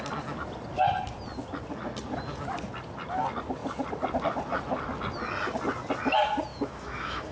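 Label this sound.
poultry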